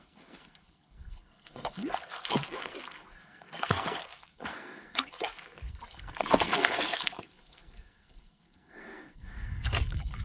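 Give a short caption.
Hooked redfish splashing at the surface beside a kayak in irregular bursts as it is played toward a landing net.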